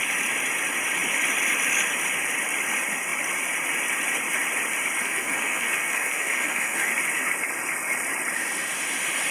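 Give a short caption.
Creek swollen and muddy after heavy rain.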